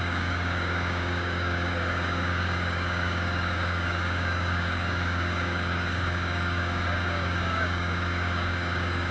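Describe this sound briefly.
Cessna 150's four-cylinder Continental O-200 engine and propeller droning steadily in flight, heard from inside the cabin.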